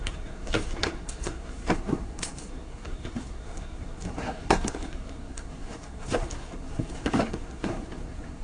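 A stack of cardboard trading-card hobby boxes set down on a table with a thump, followed by scattered light clicks and taps of handling.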